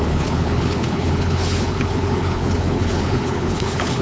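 Car engine and road noise heard from inside the cabin of a moving car in slow traffic: a steady low hum with a few faint clicks.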